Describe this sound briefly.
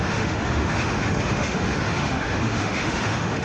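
Freight train of covered hopper wagons rolling past at close range: a steady, loud noise of wagon wheels running on the rails.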